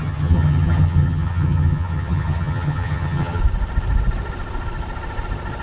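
Oxe Diesel K 150 HP diesel outboard, a four-cylinder inline engine, running steadily with the boat under way: a steady tone over a low rumble, with wind buffeting the microphone.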